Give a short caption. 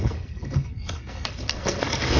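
Cardboard product boxes knocking, rubbing and scraping against one another as they are shifted around inside a cardboard pallet box.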